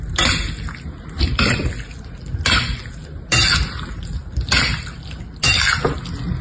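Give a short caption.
Metal spoon stirring and scooping wet water beads in a ceramic bowl.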